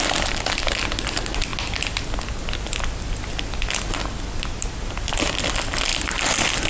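Small clear plastic parts bag crinkling as it is handled and turned over, a run of light crackles that grows busier about five seconds in.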